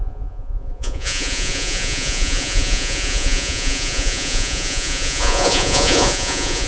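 Handheld shower head spraying water against the bathroom wall, turned on about half a second in and cut off suddenly near the end. A sharp click of a wall light switch follows.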